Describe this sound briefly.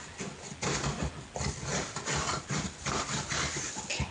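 Wooden panels of a flat-pack tray holder being handled and fitted together: scattered light knocks, taps and sliding rubs of wood on wood and on the tabletop.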